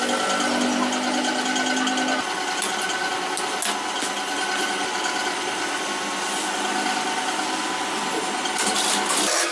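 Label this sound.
sewing machine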